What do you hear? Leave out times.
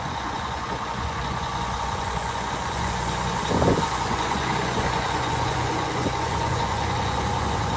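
1998 Mack CH613 tractor's diesel engine idling steadily.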